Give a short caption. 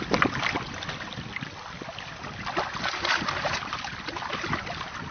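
Wind buffeting the microphone while small waves slap against the side of the boat in irregular splashes.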